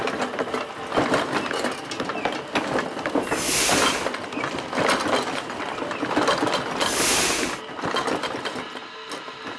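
Three hissing bursts of spray from a spray can, over a busy run of clattering and banging from a scuffle around a janitor's cart and mop bucket.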